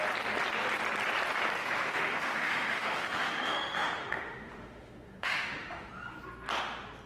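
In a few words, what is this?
applause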